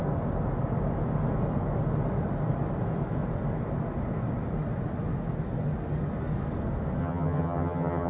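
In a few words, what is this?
volcano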